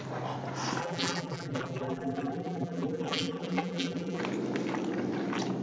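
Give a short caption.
Close-miked chewing and biting of large soft steamed momos, eaten by hand: irregular mouth clicks and smacks throughout.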